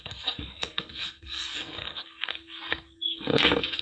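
Tarot cards being gathered off a table and shuffled by hand: a run of papery rustles, scrapes and clicks, with a louder burst about three and a half seconds in.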